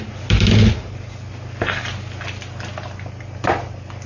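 Diced potatoes tipped from a plastic colander land in a skillet of thick cream sauce with one loud, dull thud about half a second in. A few light knocks and scrapes follow as a utensil stirs them in the pan.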